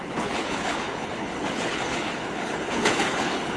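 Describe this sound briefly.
New York City subway trains passing at close range.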